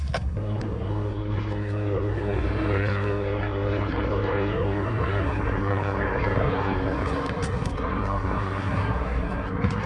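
An engine droning steadily at constant speed, starting about half a second in, with one brief click near the end.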